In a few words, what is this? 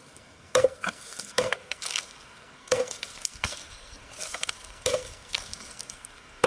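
breaking branches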